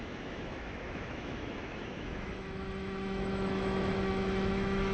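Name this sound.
RC airplane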